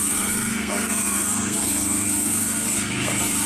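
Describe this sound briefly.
A pressure washer's gas engine running steadily, a low even hum with no change in speed.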